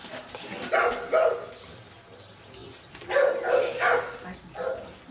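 Dogs barking in short bursts: a couple of barks about a second in, a longer run of barks around three and a half to four seconds in, and more near the end.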